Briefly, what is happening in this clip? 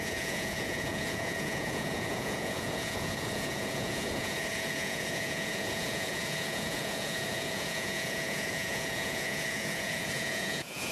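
F-16 fighter jet's engine running at idle on the ground: a steady high-pitched turbine whine over a constant rush.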